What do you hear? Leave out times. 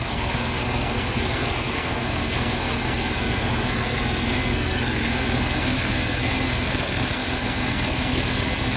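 Diesel engine of a truck-mounted crane idling steadily.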